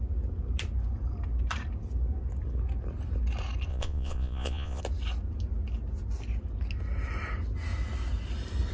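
A cat chewing dry kibble, with sharp crunches at irregular intervals. A steady low rumble runs underneath.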